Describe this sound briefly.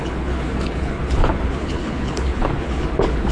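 Marker pen writing on a whiteboard: short scratchy strokes and taps of the tip as figures are written, with a few sharper ticks scattered through.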